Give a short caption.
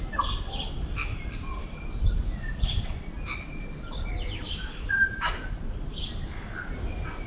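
Tui singing: a varied, broken run of short whistled notes, chirps and sharp clicks.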